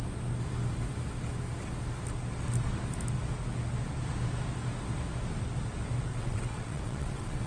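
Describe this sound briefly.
Scania truck cruising at highway speed: a steady low engine drone with even tyre and road noise.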